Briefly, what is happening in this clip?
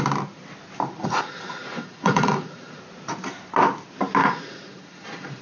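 Hollow knocks of a plastic Play-Doh pot and lid against a wooden floor, four sharp ones with a short ring.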